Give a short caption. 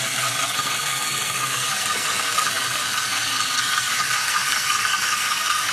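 Small electric motors of a LEGO Technic car whirring through plastic gears in several runs.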